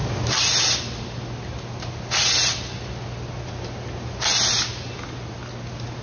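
Three short spray bursts, each under half a second, about two seconds apart.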